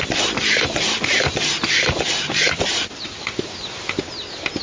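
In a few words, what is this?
air pump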